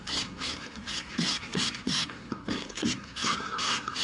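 Aerosol can of WD-40 spraying penetrating lubricant through its straw in short hissing bursts, about two a second, onto the ABS sensor's retaining bolt to free it. A few sharp clicks come in the middle.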